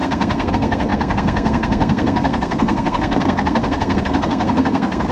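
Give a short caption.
A 7½-inch gauge miniature riding train hauled by a live steam locomotive, running steadily along the track: a continuous, even rumble of its cars and small wheels rolling on the rails.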